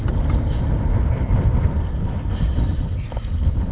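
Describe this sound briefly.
Fishing boat's engine running steadily as a low rumble, with a few sharp knocks and clicks.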